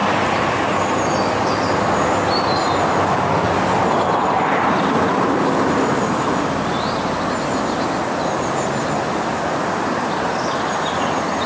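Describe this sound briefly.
Outdoor ambience at dusk.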